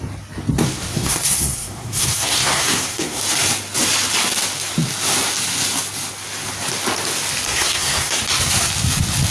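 Bubble wrap and clear plastic wrapping crinkling and rustling as it is handled and pulled around a cardboard box, with irregular sharp crackles.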